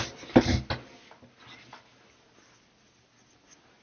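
Handling noise: scratchy rubbing and rustling close to the microphone, a few louder scrapes in the first second, then faint scattered scuffs.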